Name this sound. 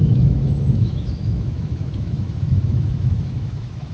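thunder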